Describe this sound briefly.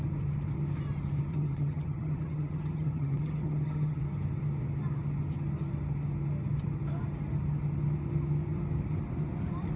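Cabin noise of an Airbus A320-214 taxiing, heard from a window seat beside the wing: the CFM56 engines run steadily at low power with a steady low hum, and sharp clicks come now and then.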